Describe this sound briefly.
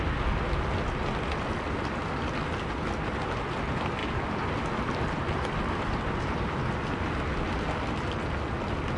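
Steady rain-like hiss with faint scattered pattering, a background rain track masking subliminal spoken affirmations that are too quiet to make out.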